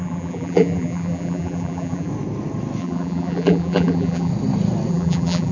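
A few sharp metallic clicks and knocks from handling a bolt and parts on a rotavator gearbox housing: one about half a second in, two near the middle and a quick cluster near the end, over a steady low hum.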